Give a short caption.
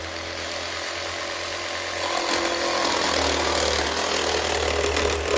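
Bosch GST 10.8 V cordless jigsaw starting up and sawing a long cut through 18 mm OSB board: a steady motor hum with the rasp of the reciprocating blade in the wood.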